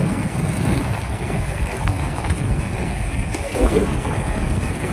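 Wind buffeting the microphone over small waves lapping against a rocky shore.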